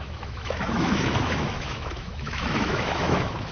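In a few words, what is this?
paddle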